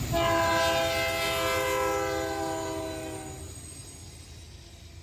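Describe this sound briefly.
Air horn of a BNSF diesel freight locomotive leading a double-stack intermodal train, sounding a series of blasts as it passes.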